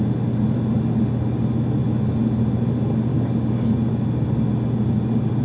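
Steady low hum of room background noise, even and unchanging, with no other sound above it.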